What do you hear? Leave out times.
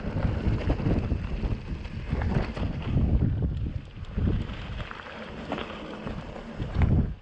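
Wind buffeting the microphone of a mountain bike's handlebar camera, over the rumble of tyres on a dry, stony dirt trail and frequent knocks and rattles of the bike over bumps.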